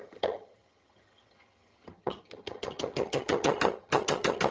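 Wooden mallet tapping a wooden dowel into a hole in the edge of a melamine-faced particle board panel: a fast, even run of knocks, about six or seven a second, starting about two seconds in, with a short break near four seconds. A couple of soft clicks near the start as pliers pull a half dowel out of its hole.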